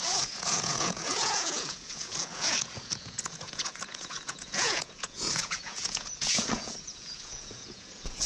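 Zipper on a soft-sided cooler bag being pulled open in several short, irregular rasps, with the bag's fabric rustling as the lid is handled.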